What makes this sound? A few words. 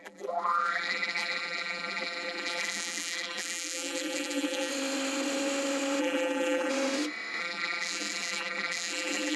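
wood lathe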